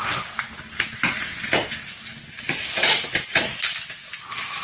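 Thin disposable glove crinkling and rustling as it is worked onto a hand: faint, irregular little crackles and clicks.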